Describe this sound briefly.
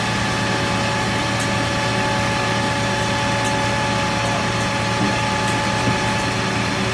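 Fire engine running steadily to drive its aerial ladder as the ladder extends.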